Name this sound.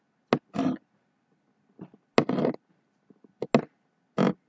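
knocks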